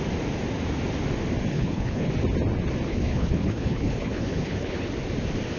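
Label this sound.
river rapids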